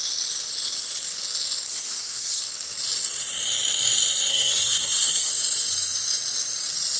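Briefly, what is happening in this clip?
Jeweler's soldering torch flame hissing steadily while it heats a ring seam to flow the solder.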